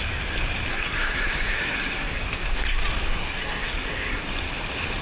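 Wind buffeting the microphone over water lapping against rocks, with a short sharp swish about two and a half seconds in as the fishing rod is cast.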